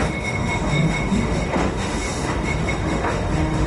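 A train rolling slowly behind a GE diesel switcher locomotive: a steady rumble of the engine and rail cars with a faint steady whine. Three sharp knocks come about a second and a half apart, typical of wheels over rail joints.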